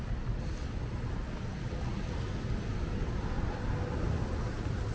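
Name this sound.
traffic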